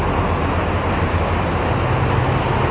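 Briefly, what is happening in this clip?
620 Class diesel railcar set approaching from a distance.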